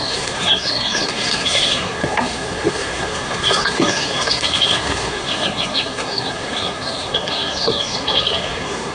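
Wild birds calling in the bush: repeated phrases of quick high chirps and short falling notes, over and over. A few sharp cracks cut in, the loudest near the end.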